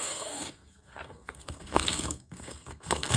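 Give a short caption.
Plastic packaging crinkling and tearing in irregular bursts as a laptop hard-shell case is handled and unwrapped.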